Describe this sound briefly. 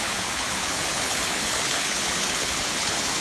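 Floodwater rushing down a swollen river channel: a steady, even rush of churning water.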